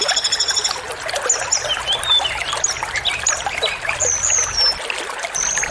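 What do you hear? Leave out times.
Small songbirds giving a rapid string of sharp chirps, short trills and falling whistles, one after another with short gaps, over a steady rush of flowing water.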